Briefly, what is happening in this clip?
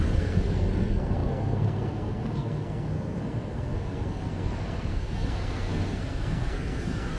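Street sounds with motor vehicles passing.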